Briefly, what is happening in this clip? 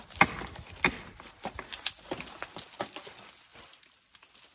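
Ice tools and crampon points striking ice in irregular sharp knocks.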